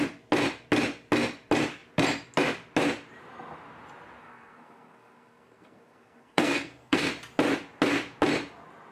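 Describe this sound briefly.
A hammer strikes porcelain tiles wrapped in a kitchen towel, breaking them into mosaic pieces.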